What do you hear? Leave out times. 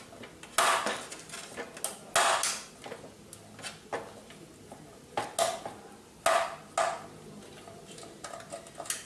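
Hard plastic parts of an HP F2410 all-in-one printer being handled and worked loose during a teardown.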